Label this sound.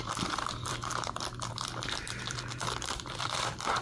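plastic wrapping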